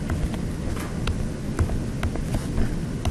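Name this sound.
stylus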